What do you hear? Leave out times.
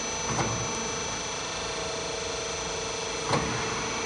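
Motor stator dismantling machine's hydraulic pump motor running with a steady electric hum. A few short metal knocks sound as a motor stator is handled and set onto the cutting die.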